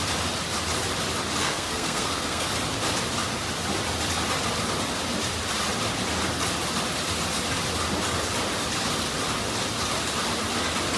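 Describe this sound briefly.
Steady, even hiss.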